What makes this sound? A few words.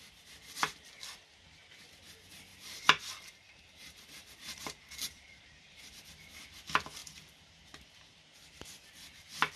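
knife chopping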